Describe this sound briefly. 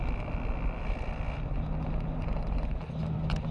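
Riding a motorbike at highway speed, heard from a camera on the bike: wind buffets the microphone over engine and road noise.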